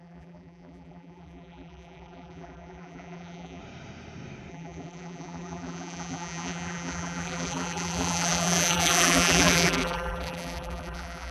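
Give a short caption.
Airliner passing low overhead on its landing approach.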